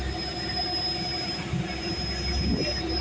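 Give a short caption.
Mechanized fishing boat's engine running: a steady low hum with a thin, high, steady whine over it.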